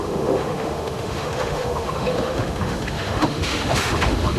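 Small waves lapping against the hull of a bass boat, with a low steady rumble of wind. A few light knocks and splashes come near the end.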